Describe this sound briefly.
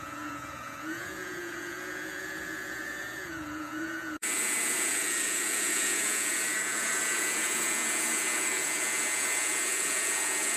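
Yonanas frozen-fruit soft-serve maker's motor running as it grinds frozen fruit into soft serve, a steady whine whose pitch dips now and then.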